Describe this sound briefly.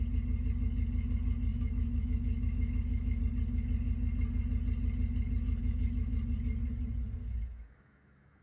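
1997 Chevy Silverado's 305 small-block V8 running through shorty headers and a Gibson MWA muffler.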